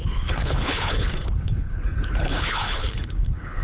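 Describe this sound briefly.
Spinning reel working under load as a big redfish fights the line: the drag and gears run in several bursts, with a faint steady whine between them.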